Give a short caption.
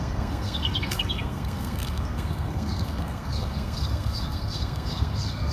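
Small birds chirping in quick high series.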